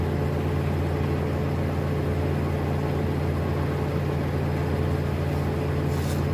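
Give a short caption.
Foley Belsaw circular sawmill running with a steady low drone.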